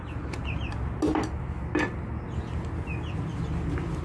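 Two or three sharp knocks, a small metal wax tin and brush being put down on a plywood workbench, about a second and two seconds in. Behind them, faint short bird calls keep recurring over a low steady hum.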